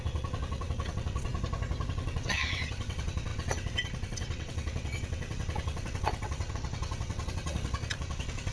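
An engine idling steadily with an even low pulse, with a few sharp metal clicks of a spanner on the timing-belt tensioner.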